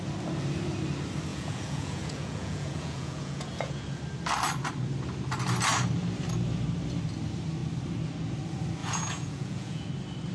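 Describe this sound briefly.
Metal hand tools clinking a few times during valve tappet adjustment on a 70cc motorcycle engine.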